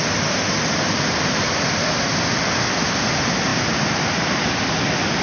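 Several waterfalls pouring over a rock ledge into a pool: a steady, even rush of falling water.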